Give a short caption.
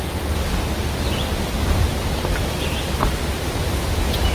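Outdoor woodland ambience.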